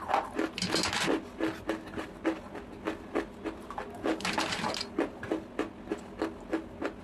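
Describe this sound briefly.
Close-miked crunching of chalk being chewed.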